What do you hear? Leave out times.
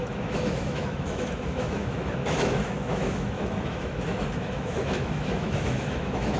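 Steady running noise of a Toronto subway train, a Bombardier T1, heard from inside the car at speed: wheels rumbling on the rails under a faint steady hum, with a few sharp clacks from the track.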